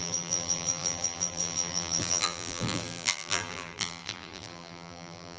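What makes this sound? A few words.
tapping machine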